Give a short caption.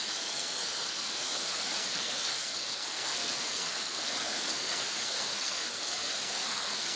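Heavy rain falling steadily, a dense even hiss of drops on wet ground and standing puddles.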